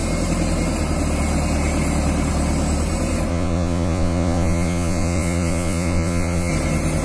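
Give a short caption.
Heavy work vehicle's engine idling steadily.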